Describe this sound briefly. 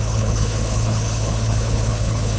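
Kubota MU4501 tractor's diesel engine running steadily under load as it pulls a 7-foot Shaktiman rotavator, a constant deep hum that fades slowly as the tractor moves away.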